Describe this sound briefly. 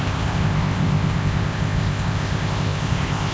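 Steady low rumble of road traffic, with faint voices in the background.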